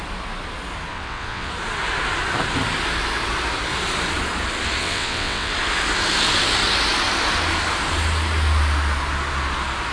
haan, bahnhofstrasse, verkehr, nachmittags
nachmittäglicher strassenverkehr auf der bahnhofstrasse
project: social ambiences/ listen to the people - in & outdoor nearfield recordings